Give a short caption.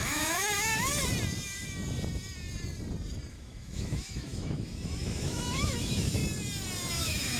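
Custom twin-engine XTM XLB radio-controlled buggy running, its small engines revving up and easing off again and again as it is driven. It is stuck in first gear, so the engines rise to high revs without shifting.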